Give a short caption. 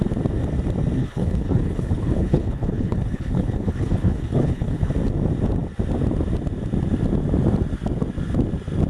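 Wind rushing and buffeting over a helmet-mounted action camera's microphone on a moving motorcycle, with the Honda Africa Twin CRF1000L's parallel-twin engine running underneath at low city speed.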